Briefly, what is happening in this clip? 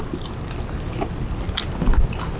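Close-up eating sounds: people chewing and biting crisp fried food, with irregular crunches and mouth clicks, and a few sharper, louder bites now and then.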